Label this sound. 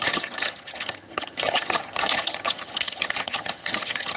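plastic wrapper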